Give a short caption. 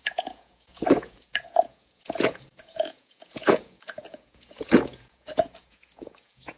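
Close-miked eating of crispy fried chicken.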